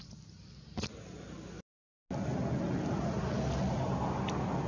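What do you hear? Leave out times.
Outdoor background with a steady low rumble and faint voices.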